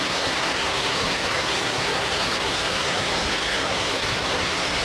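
Steady wind rustling through the trees and over the microphone, an even hiss with no bell or train sound.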